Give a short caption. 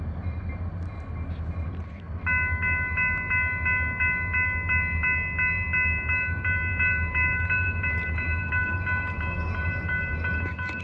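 Approaching EMD SD40-2 diesel locomotive, with a low engine rumble throughout.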